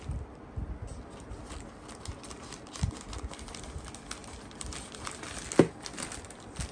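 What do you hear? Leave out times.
Black plastic mailer pouch crinkling and rustling as it is handled and cut open with small scissors, with many small clicks. A single sharp click late on is the loudest sound.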